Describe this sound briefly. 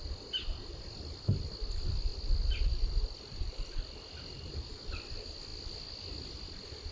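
Steady insect chorus, a continuous high-pitched trill.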